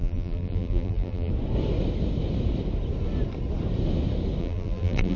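Wind buffeting a moving BMX rider's camera microphone, mixed with the rumble of bike tyres rolling over the track surface, with a sharp click about four and a half seconds in.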